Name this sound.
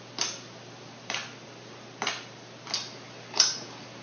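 chewing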